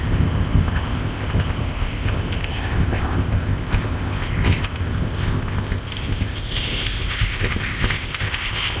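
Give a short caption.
Wind buffeting the microphone of a mountain bike's action camera over the rolling noise of the tyres.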